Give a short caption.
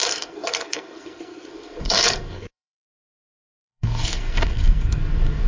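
Metal parts and tools being handled and set down: a string of sharp separate clinks, taps and scrapes.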